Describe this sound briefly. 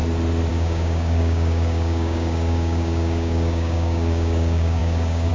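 Light single-engine floatplane's piston engine and propeller running steadily under climb power, heard from on board the aircraft as a deep, even hum that holds one pitch.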